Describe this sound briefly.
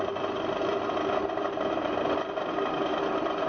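Drill press running steadily, with several steady tones in its hum, as the spinning M6 threaded rod is drilled down its centre on a 3 mm bit held in the vise. The rod is worked up and down to let the shavings out as the bit's fluting runs out.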